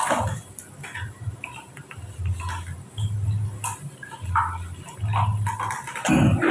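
Newborn baby monkey sucking on its fingers: soft, irregular clicking and smacking sucks, with one louder, brief noise about six seconds in.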